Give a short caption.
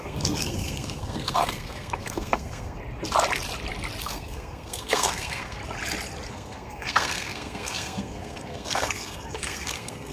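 Wooden country boat being rowed with long bamboo oars.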